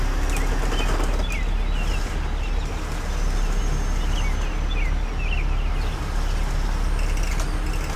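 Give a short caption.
Century 1150R rotator wrecker's diesel engine running steadily as the boom lifts a wrecked SUV out of a culvert.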